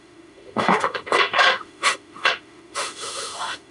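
Handling noise: a quick run of sharp clicks and crinkles starting about a second in, then a short rustle a little after halfway.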